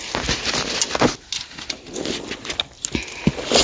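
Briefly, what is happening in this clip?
Rustling and crunching in dry grass and dirt as a person steps and works around a freshly dug trap hole.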